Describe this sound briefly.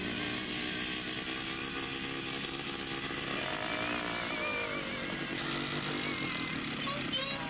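A quad bike (ATV) engine running as it rides across sand, its note rising and falling with the throttle. Around the three-quarter mark the pitch sweeps down as it passes close by.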